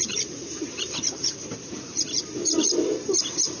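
Common myna chicks making short, high chirps in quick succession, more of them in the second half: nestlings begging to be fed.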